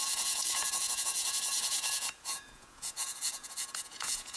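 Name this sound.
cookie crumbs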